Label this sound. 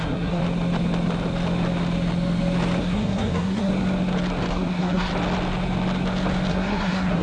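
ATV engine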